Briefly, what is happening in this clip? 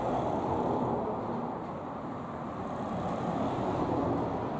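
Road traffic on a multi-lane city street.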